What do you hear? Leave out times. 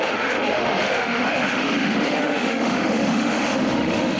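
Loud jet noise from an F-22 Raptor's twin Pratt & Whitney F119 turbofans on a display pass.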